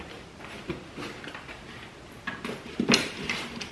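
Camera accessories being handled and rummaged in a padded camera bag: a few irregular small clicks and knocks of hard gear, the loudest about three seconds in.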